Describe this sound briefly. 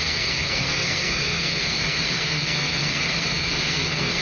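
Syma X5C quadcopter's small brushed motors and propellers whining steadily in flight, heard loud and close from the drone's onboard camera.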